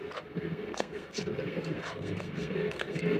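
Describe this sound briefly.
Kitchen knife slicing small chili peppers into rings on a plastic cutting board: quick, irregular taps as the blade cuts through and knocks the board.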